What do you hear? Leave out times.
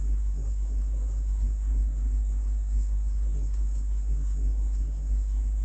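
Steady electrical hum with a constant high-pitched whine, the recording's background noise, with a few faint clicks.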